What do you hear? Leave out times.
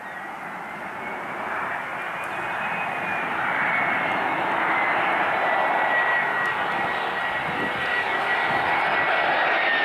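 Airbus A320-214's CFM56-5B turbofan engines on landing approach.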